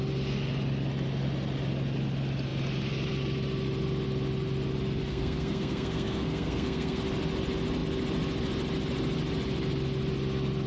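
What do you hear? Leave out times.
Helicopter engine and rotor running in flight with a steady, even drone.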